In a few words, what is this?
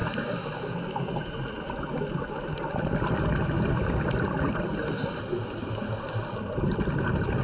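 scuba bubbles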